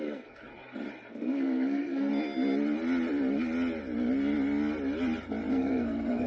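Two-stroke dirt bike engine revving up and down as the throttle is worked on and off, with a short throttle-off lull about half a second in.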